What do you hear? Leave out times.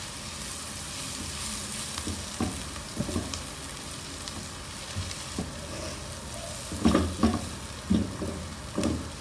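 Chopped onions sizzling in hot mustard oil in a non-stick frying pan, a steady hiss as they begin to brown.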